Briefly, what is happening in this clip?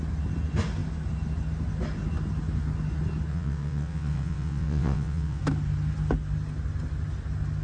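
A 2012 GMC Sierra 1500's 5.3-litre V8 idling steadily, with scattered clicks and taps from hands working the cab controls and trim.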